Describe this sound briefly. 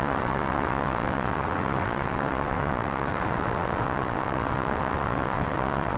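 Distant city traffic: a steady, even wash of road noise with no single vehicle standing out.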